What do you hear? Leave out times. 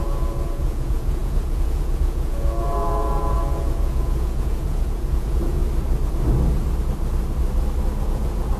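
A train horn sounding two blasts in the distance.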